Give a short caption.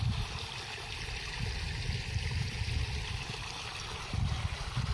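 Muddy rainwater runoff flowing and splashing along a field channel and past a gate, with gusty low buffeting on the microphone.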